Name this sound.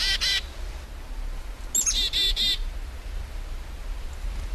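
chickadee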